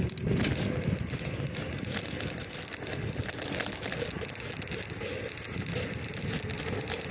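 Bicycle rattling, with frequent small clicks over a steady low rush.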